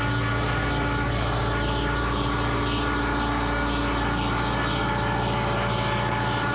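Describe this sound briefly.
Compressed air rushing steadily into a sandblast pot as it pressurises, over the steady drone of an old diesel air compressor's engine running under load.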